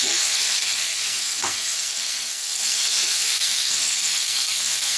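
Ridge gourd and potato pieces sizzling in hot mustard oil in a karahi while being stirred with a metal spatula. A single sharp clink of the spatula against the pan comes about one and a half seconds in.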